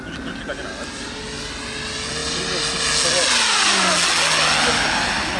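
Radio-controlled P-51D Mustang model (1500 mm wingspan) making a fast pass: its motor and propeller noise swells to a loud peak about three and a half seconds in, the pitch dropping as it goes by, then fades as it flies away.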